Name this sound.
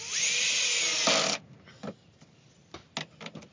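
cordless drill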